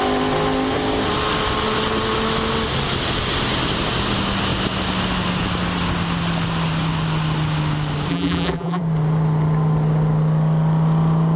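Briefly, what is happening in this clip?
Tuned Dodge Viper GTS V10 and boosted Ford Mustang GT 5.0 V8s racing at full throttle. Engine pitch climbs through the gears and drops back at each shift, across three abruptly cut runs.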